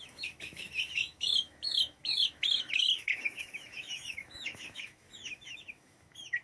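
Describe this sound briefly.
A group of young chicks peeping.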